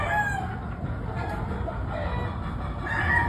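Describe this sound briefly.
Gamefowl roosters crowing again and again, several crows overlapping at different pitches, with hens clucking in between.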